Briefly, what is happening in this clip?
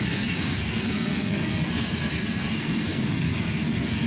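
Freight train hauled by electric locomotives running slowly past: a steady rumble of wagon wheels on the track.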